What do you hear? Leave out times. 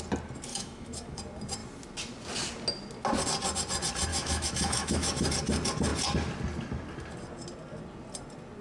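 An Allen wrench is rubbed back and forth along the edge of scooter grip tape, a rough rasping scrape that creases the tape over the deck's edge to mark the cut line.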